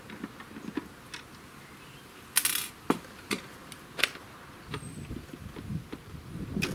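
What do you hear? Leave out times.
Screws being undone from the plastic housing of a cordless lawnmower battery charger with a hand screwdriver: scattered small clicks and taps of the driver and plastic.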